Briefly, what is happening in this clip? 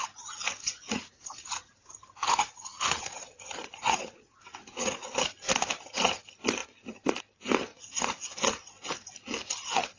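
A person biting and chewing chunks of hard, frosty ice: a fast, dense run of sharp crunches with only brief pauses between bites.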